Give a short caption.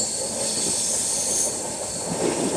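Passenger train running through a sharp curve, its steel wheels squealing against the rails over the steady rumble of the coaches on the track.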